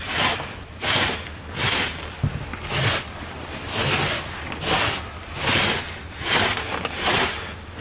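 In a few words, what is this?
broom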